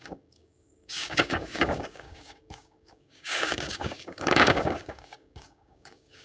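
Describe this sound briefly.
Pages of a paperback book being flipped by hand.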